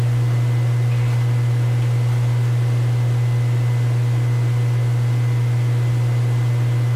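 A steady low-pitched hum, one constant tone with faint higher tones above it, unchanging throughout.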